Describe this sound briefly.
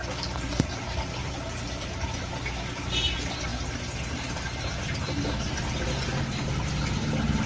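Aquarium water bubbling and splashing steadily from air-driven sponge filters and airline tubes, over a steady low hum.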